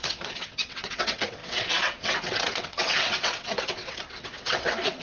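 Inflated latex twisting balloons squeaking and rubbing against each other as they are twisted and tied together, an irregular run of short squeaks, busiest in the middle.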